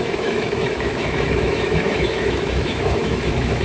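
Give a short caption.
Electric stand fan running with a steady low hum.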